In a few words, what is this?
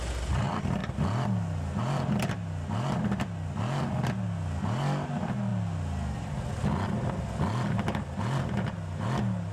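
car engine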